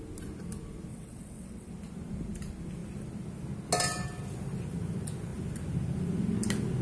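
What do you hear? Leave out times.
Metal spoon clinking and scraping against a ceramic plate while eating.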